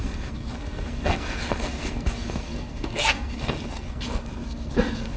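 Backpack zipper pulled in several short strokes, with rustling of the bag; the loudest pull comes a little past halfway.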